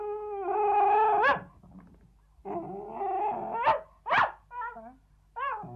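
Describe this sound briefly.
Sealyham terrier whining and yelping.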